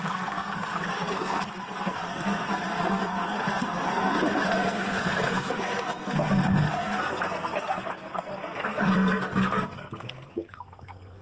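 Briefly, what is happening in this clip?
A tower of stacked toilets flushing.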